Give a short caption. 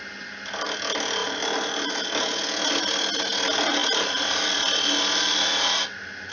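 A wood lathe motor comes up to speed with a rising hum.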